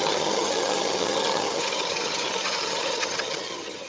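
Electric hand mixer with twin wire beaters whipping chilled cream in a glass bowl: the motor runs with a steady high whine, then slows and winds down near the end.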